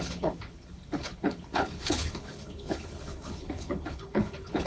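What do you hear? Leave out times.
Boris Brown hen in a nest box making soft, drawn-out low crooning calls that rise and fall, with scattered faint clicks.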